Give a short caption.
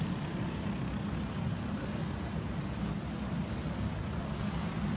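A field of about twenty racing karts' engines running together at pace speed, lining up for a restart, as one steady drone without sharp revving, echoing in an enclosed arena.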